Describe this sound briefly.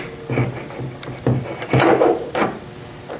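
A few light clicks and knocks of small metal tools and parts being picked up and set down on a tabletop, with some handling rustle in between.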